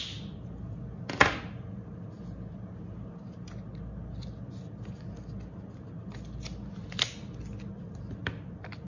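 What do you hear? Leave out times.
Paper crafting at a desk: markers, scissors and paper being handled, giving a handful of short, sharp clicks and snips spread out over a steady low hum.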